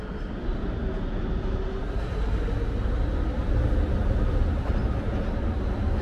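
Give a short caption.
Ferry engines rumbling as an NYC Ferry boat manoeuvres in beside the landing.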